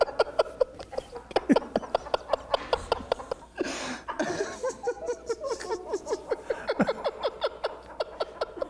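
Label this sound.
laughter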